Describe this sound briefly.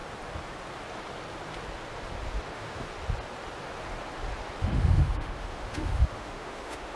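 Steady rush of a fast-flowing river running over rapids.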